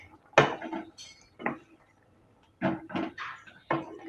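Mutton kurma gravy bubbling at the boil in the pot: a few faint, short plops scattered over near silence.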